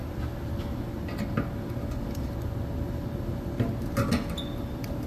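Metal clicks and clinks of exhaust hanger pliers being fitted onto a rubber exhaust hanger and squeezed to force it off its rod, a few sharp ticks with the loudest cluster about three and a half seconds in, over a steady low hum.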